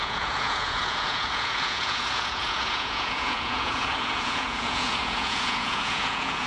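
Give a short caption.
Pakistan Railways HG/S class 2-8-0 superheated broad-gauge steam locomotive working a train.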